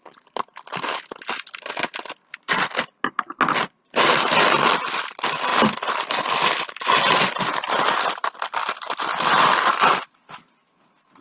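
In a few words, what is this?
plastic bag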